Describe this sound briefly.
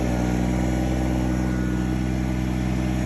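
Kubota BX1850 garden tractor's small three-cylinder diesel engine running steadily at set throttle, an even, unbroken hum.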